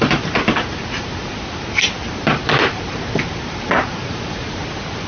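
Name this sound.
thread spool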